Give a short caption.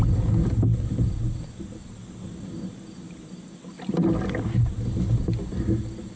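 Knocks, clunks and rumbling of a person shifting about in a fishing kayak and handling a plastic fish measuring board against the hull.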